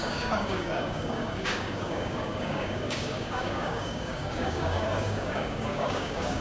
Heraklion, downtown, back street - street off the main tourist track
a narrow, back street with small cafes, locals sitting at tables, talking and playing backgammon. recorded close to a broken, noisy intercom.
Heraklion, Greece, 28 September 2012